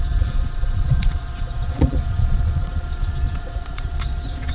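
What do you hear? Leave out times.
9mm cartridges being pressed into a Walther Creed pistol magazine.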